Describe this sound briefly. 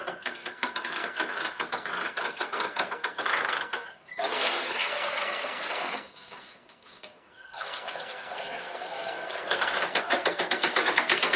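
Small electric motor of a toy radio-controlled boat running in several spells, stopping and starting, with a faint high whine while its propeller churns the water.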